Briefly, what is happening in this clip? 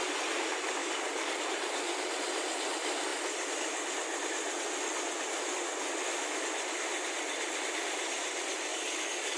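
Steady, loud rattling din of fibre-processing mill machines: drawing frames running with slivers feeding from rows of metal cans.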